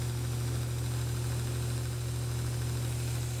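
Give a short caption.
Grizzly belt grinder/buffer's electric motor and sanding belt running with a steady hum and whir, as a steel broadhead is ground against the belt, throwing sparks.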